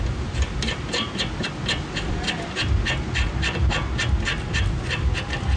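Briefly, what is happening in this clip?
Ratchet wrench clicking in a quick, even run as the nut on a sway bar end link is tightened, after a few scattered clicks.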